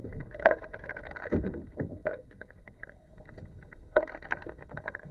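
Knocks, clicks and rattles aboard a small boat drifting with its outboard off, as gear is moved about in the bottom of the boat, with two sharper knocks about half a second in and just before four and a half seconds in.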